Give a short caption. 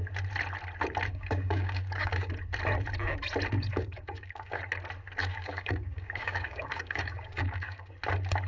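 Water lapping and splashing against a stand-up paddleboard, with many small irregular splashes, heard close from a camera on the board's deck.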